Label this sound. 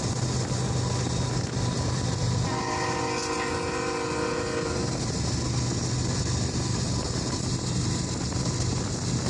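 train horn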